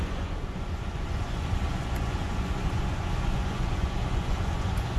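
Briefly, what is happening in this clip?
Car driving on a highway, heard from inside: steady deep engine and tyre rumble, building slightly as the car gathers speed.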